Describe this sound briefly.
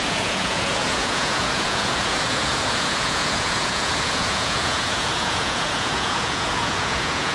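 Waterfall pouring over stepped rock ledges at close range.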